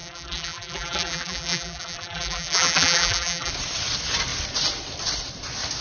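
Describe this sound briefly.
Dry tree limbs being dragged through dead leaves and piled onto wooden pallets, the branches crackling and snapping, with footsteps rustling through the dry leaf litter.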